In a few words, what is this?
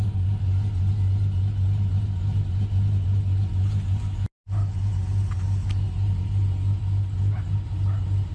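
truck engine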